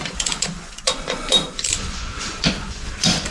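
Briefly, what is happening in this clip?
Hand ratchet clicking in repeated short runs, with metal clinks of tools against steel, as bolts are worked at the flywheel hub of a Deutz DX90 tractor.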